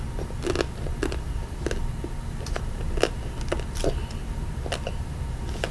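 A child chewing a jelly bean: faint chewing with irregular small clicks and crunches, about one or two a second.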